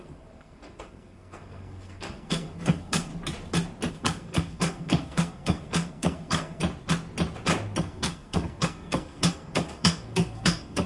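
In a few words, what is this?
hydraulic press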